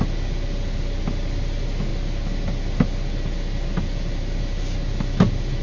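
Toyota Fortuner's 2.7-litre petrol engine idling as a steady low hum, with a few light clicks and two sharper knocks near the end.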